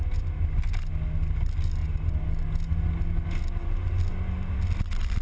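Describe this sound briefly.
Mazda Miata's four-cylinder engine running while driving, its pitch rising and falling several times as it revs through the gears, over a heavy steady low rumble of wind and road noise.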